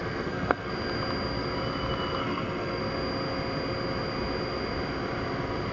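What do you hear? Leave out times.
Niigata SPN-50 horizontal machining centre running with a steady mechanical hum and several steady whining tones while its B-axis rotary table turns the tombstone fixture.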